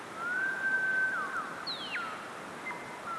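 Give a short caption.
Mountain stream flowing over boulders, a steady even rush of water.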